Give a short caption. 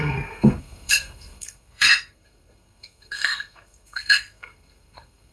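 A metal spoon clicking against a plate a few times while a meal of rice and stew is eaten.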